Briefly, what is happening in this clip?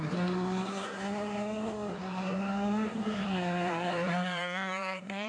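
Autocross race car engines on a dirt track, revving up and falling back again and again through gear changes and corners as the cars race.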